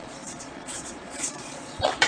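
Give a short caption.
Near-quiet room tone broken by a few brief, soft noises.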